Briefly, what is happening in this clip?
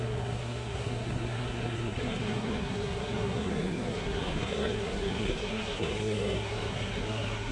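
Volvo EC380E excavator's diesel engine and hydraulics working under load as the machine digs and swings, the engine note shifting as the load changes.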